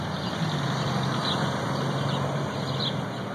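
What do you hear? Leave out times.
Vehicle engine running with a steady low hum that fades in and out, while small birds chirp now and then.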